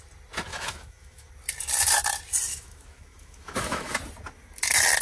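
Dried tagliatelle nests crackling as they are crumbled by hand, the broken pieces falling from a cardboard box into a ceramic bowl, in four short bouts.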